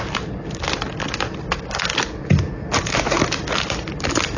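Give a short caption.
Thin clear plastic packaging crinkling as it is handled.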